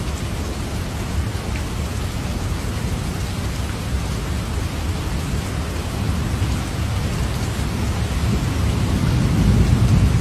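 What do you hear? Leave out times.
Heavy rain falling steadily.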